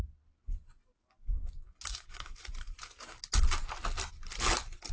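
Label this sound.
card pack wrapper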